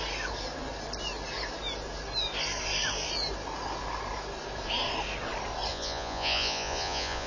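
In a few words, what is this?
animal call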